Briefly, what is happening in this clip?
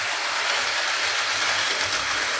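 Model four-car Class 312 EMU running on its track: a steady rumbling hiss of the motor and wheels on the rails, with a low hum.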